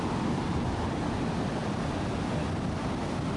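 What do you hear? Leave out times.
Ocean surf breaking and washing up a sandy shore: a steady, loud rush of water.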